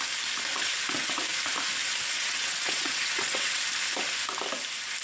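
Minced meat, zucchini and potatoes sizzling in a frying pan with a steady hiss, while a metal spoon scoops cream cheese from a plastic tub into the pan, giving a string of small clicks and scrapes.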